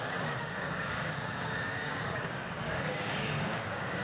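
Small trial motorcycles running, their engine pitch rising and falling as the throttle is worked, with voices of onlookers mixed in.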